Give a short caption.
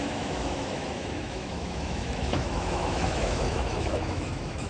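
Street traffic.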